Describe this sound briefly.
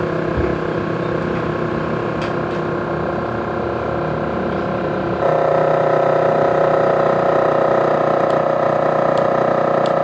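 ASUS X543UA laptop cooling fan running with a steady whine of several tones, the noise the owner likens to a jet engine.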